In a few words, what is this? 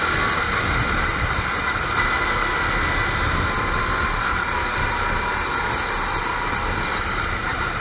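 go-kart engine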